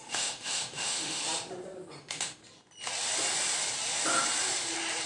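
A 12 V cordless drill/driver being handled, with a few knocks and clicks. About three seconds in its motor runs steadily for roughly two and a half seconds, then stops abruptly.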